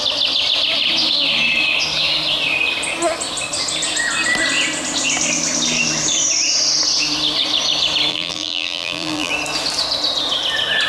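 Songbirds singing in forest: rapid trills that each fall in pitch over a second or two, repeated and overlapping, over a faint low insect buzz.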